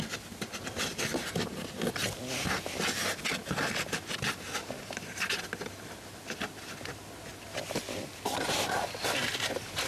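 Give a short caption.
Hands screwing plastic twist fasteners into a car's footwell trim panel and working the carpet back into place: irregular small plastic clicks and knocks amid scraping and rustling of carpet and trim.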